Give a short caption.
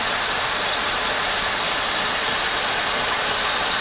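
Vacuum-driven Lego model vibrating-lever steam engine with opposed, double-acting pistons, running: a steady loud rush of air through its valves and ports, with no knocking now that its broken piston has been fixed.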